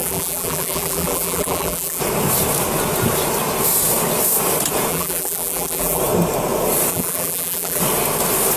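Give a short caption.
Steady in-cabin noise of a police patrol car driving through falling snow: a continuous hum of engine, road and heater blower, with occasional short rustles.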